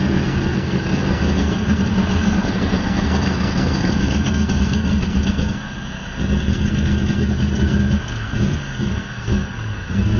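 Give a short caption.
BMW E36's swapped-in M60B40 4.0-litre V8, heard from inside the cabin while driving. The revs climb and drop repeatedly as it accelerates through the gears.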